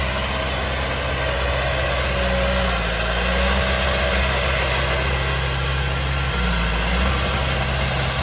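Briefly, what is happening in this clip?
Heavy diesel engine of a construction vehicle idling steadily, a low even engine note that barely changes in pitch.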